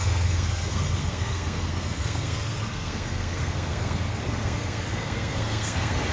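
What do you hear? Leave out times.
Florida East Coast Railway intermodal freight cars, carrying double-stacked containers and truck trailers, rolling past on the rails: a steady rumble of steel wheels on track.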